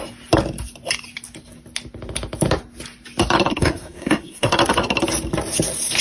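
Double-sided tape being pulled off its roll, torn and pressed onto cardstock: a string of sharp clicks with two longer stretches of dense crackle about three and four and a half seconds in. Paper being handled near the end.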